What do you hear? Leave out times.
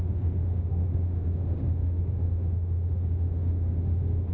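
Cabin noise of an Embraer E195 climbing after take-off, heard inside the cabin over the wing: its GE CF34-10E turbofans and the airflow make a steady, deep rumble with a faint steady hum above it.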